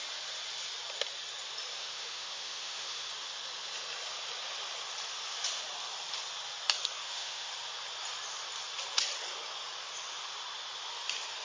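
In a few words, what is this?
forest ambience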